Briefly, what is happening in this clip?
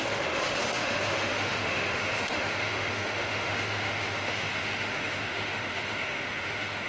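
Intercity passenger train's coaches rolling past on the rails, the sound slowly fading as the tail of the train moves away.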